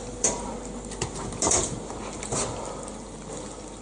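Hands handling and squeezing small wet fish in a plastic basin, with a few light sharp clicks and taps as the fish are moved about.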